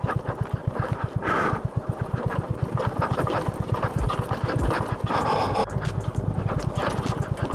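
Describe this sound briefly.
Motorcycle engine running steadily at low revs on a rough off-road track, its exhaust pulsing evenly, with a few brief louder bursts of noise over it.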